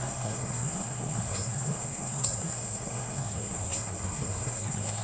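Insects in the forest keeping up one steady, high-pitched drone, over a low steady rumble, with a few faint ticks.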